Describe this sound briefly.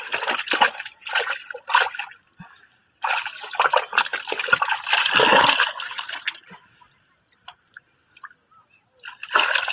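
Hands groping and scooping in shallow muddy water and wet mud: sloshing, splashing and squelching in irregular bursts.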